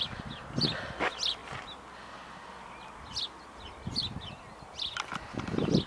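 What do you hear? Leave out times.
Small birds chirping outdoors, a scatter of short high chirps throughout.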